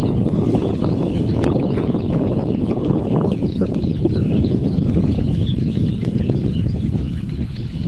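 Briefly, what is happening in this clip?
Wind rumbling on the microphone throughout, with occasional brief splashes and swishes of water as someone wades through shallow water among the plants.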